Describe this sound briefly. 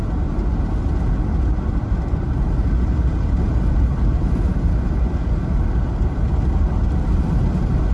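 Steady low rumble of road and engine noise heard inside a moving car's cabin.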